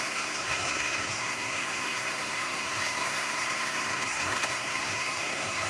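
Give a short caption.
Electric mixer-grinder running steadily at full speed, its small glass jar wet-grinding raw mango, mint, green chillies and cumin with water into chutney paste.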